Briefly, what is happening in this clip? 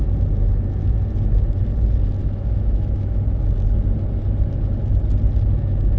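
Car's engine and tyre noise on the road, heard from inside the cabin while driving: a steady low rumble.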